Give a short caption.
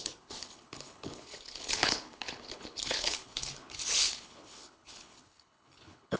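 Foil trading-card pack wrapper crinkling in short bursts as it is handled.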